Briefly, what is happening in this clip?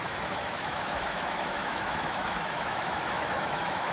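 Ride-on miniature railway train rolling along the track, heard from aboard a riding car: a steady rumble and rattle of wheels on rail.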